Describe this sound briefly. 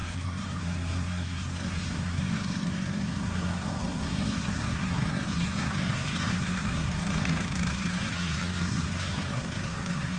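Guimbal Cabri G2 helicopter running.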